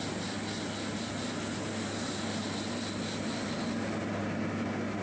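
Airbrush spraying paint in a steady hiss that stops about four seconds in, over a steady low hum.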